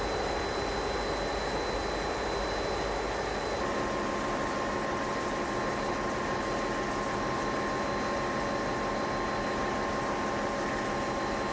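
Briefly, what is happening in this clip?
Steady, loud din of a ship's engine room: a large inline marine diesel engine and its machinery running, with several steady tones over a dense noise.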